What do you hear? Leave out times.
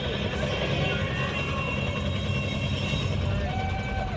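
Loud, steady low rumble from the arena PA under a concert crowd's shouting and cheering.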